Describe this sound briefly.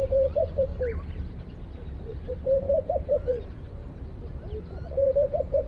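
Laughing doves cooing.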